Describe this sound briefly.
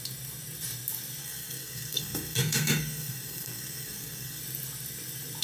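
Tap running steadily into a bathroom sink.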